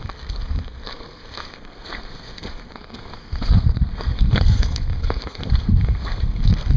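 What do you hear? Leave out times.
Scattered ticks of light rain falling on an umbrella.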